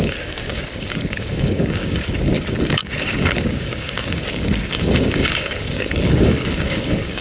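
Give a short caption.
Mountain bike rolling fast downhill on a dirt and gravel track, heard from a handlebar-mounted camera: a low rumble from tyres and wind on the microphone that surges and fades.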